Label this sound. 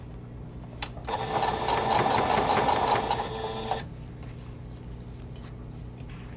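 sewing machine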